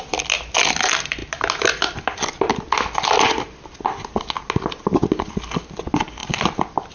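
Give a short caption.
Slime being tipped out of plastic tubs onto a heap of other slime.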